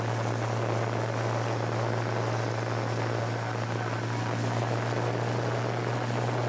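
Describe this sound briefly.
Single-engine light aircraft's piston engine and propeller droning steadily, heard inside the cabin as the plane lands and rolls out on a dirt airstrip.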